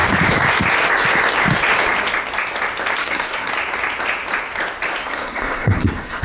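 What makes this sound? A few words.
audience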